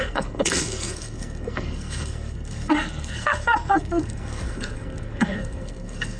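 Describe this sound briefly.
A woman gagging and whimpering while trying to eat century egg.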